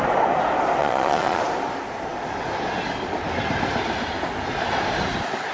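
ChS7 electric locomotive and its passenger coaches passing close by at speed: a loud, steady rushing rumble of wheels on the rails. The deepest part of the rumble drops away about five and a half seconds in.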